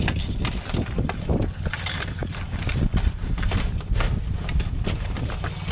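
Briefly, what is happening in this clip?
Blocklaying work: repeated knocks, taps and scrapes of steel trowels on concrete blocks and mortar, over a steady low hum.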